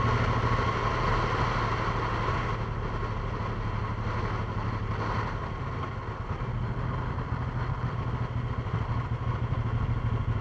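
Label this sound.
mechanical hum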